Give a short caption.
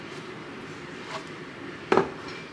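Glass and ceramic ornaments, a glass hourglass, a ceramic pitcher and figurine, being lifted and set back down on a shelf: a series of light knocks and clinks, one with a brief glassy ring.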